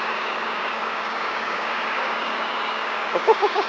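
Robinson R22 helicopter in level flight, heard from inside the cabin: a steady drone of engine and rotors with a constant low hum. A few short voice-like blips sound near the end.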